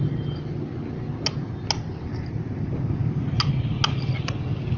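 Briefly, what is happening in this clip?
Hammer striking a steel chisel to dig the test hole for a sand-cone density test in compacted crushed-stone base.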